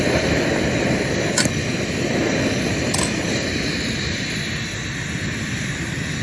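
Portable gas camping stove burner running with a steady hiss under a pot of boiling tea, with two light clicks along the way. The hiss cuts off suddenly at the very end.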